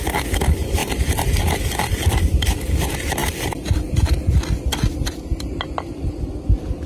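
Stone mortar and pestle crushing dry seeds: a steady run of knocks and gritty crunches as the pestle pounds and grinds, several strokes a second.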